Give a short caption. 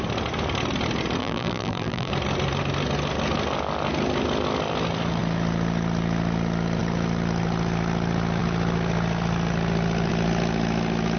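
AeroVee air-cooled, Volkswagen-based flat-four engine of an Onex single-seat light aircraft running and driving its propeller as the plane taxis.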